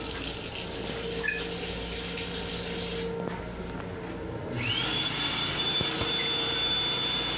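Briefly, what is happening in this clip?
Steady hum of a rail car.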